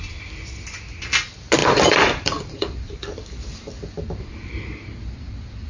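A brief, loud crackle and clatter about two seconds in, from a paint tube being handled and set down, followed by a few faint light ticks.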